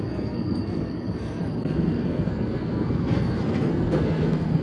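Steady supermarket background noise: a loud, even rumble with a thin, high, constant whine and low hum.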